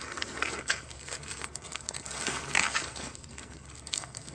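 Plastic bags of dried beans crinkling as a hand handles them, in irregular rustling bursts, with the loudest burst a little under three seconds in.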